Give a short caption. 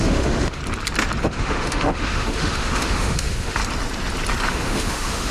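Mountain bike descending a loose, gravelly trail: wind noise buffeting the microphone over the rumble of tyres on the dirt, with a few sharp clicks and knocks from the bike rattling over bumps.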